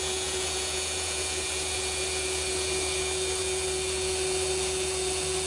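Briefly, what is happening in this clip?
Rupes LHR15 random-orbital (dual-action) polisher running continuously with a yellow foam pad working car paint during defect correction. It gives one steady motor tone over a constant hiss, with no change in speed.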